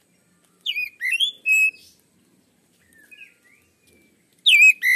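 Oriental magpie-robin singing: loud whistled phrases of sliding notes about a second in and again near the end, with a few soft notes between.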